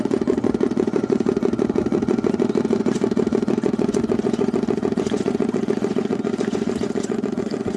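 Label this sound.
model boat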